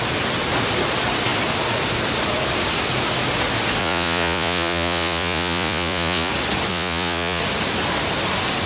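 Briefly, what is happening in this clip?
Steady rush of waterfall water falling and spattering onto rock, with one brief sharp knock late on.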